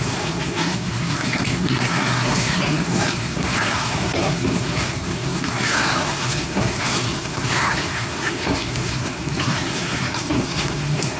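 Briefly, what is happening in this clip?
Wooden spatula scraping and knocking against a kadai as marinated chicken is stirred through masala paste, with a light sizzle of frying in oil.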